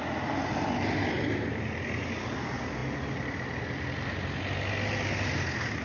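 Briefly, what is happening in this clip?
Engines of queued cars and a van pulling away and driving across.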